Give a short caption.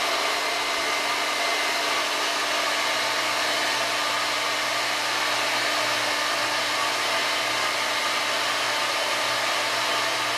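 Hair dryer running steadily at constant speed, blowing air into a long tube: an even rush of air with a steady motor-and-fan whine in several tones.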